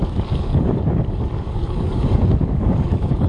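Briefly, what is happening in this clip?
Heavy wind buffeting on the camera's microphone during a fast mountain-bike descent, a steady low rumble with tyres crunching and the bike rattling over the rough dirt track.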